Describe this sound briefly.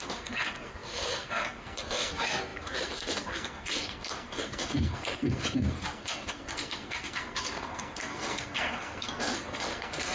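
Close-up eating noises: slurping, sucking and chewing with wet mouth clicks and smacks, and chopsticks tapping a plate now and then.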